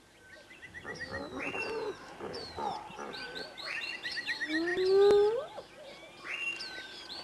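African bush evening chorus: many birds chirping and whistling, a fast repeating trill, and short buzzy calls that come back every two or three seconds. About four and a half seconds in, one louder rising call from a wild animal stands out.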